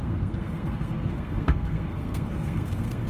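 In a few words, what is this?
airliner cabin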